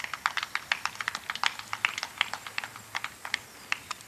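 A few people clapping: scattered, irregular hand claps, several a second, thinning out toward the end.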